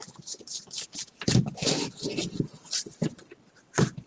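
A stack of baseball cards being flipped through by hand: a run of short, crisp flicks and slides of card on card. About four seconds in there is a single sharp knock as the stack is set down on the table.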